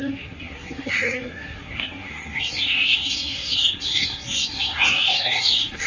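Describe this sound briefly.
Morning chorus of several wild birds: many short high chirps and tweets throughout.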